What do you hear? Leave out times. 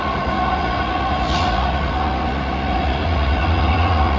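Class 66 diesel locomotive's two-stroke V12 engine running as it moves a slow rake of covered hopper wagons.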